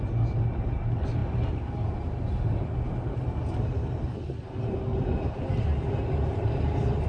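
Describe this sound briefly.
Heritage double-decker tram running along the rails, its rolling noise under a constant deep rumble of wind buffeting the smartphone microphone.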